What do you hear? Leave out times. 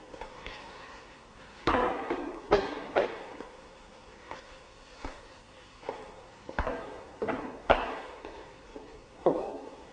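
A series of about fifteen sharp cracks or blows at an uneven pace, some in quick pairs, each ringing out briefly in an echoing room.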